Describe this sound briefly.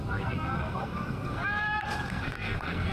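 Footballers shouting short calls to one another on the pitch.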